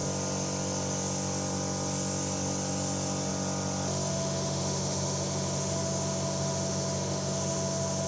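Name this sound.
spray gun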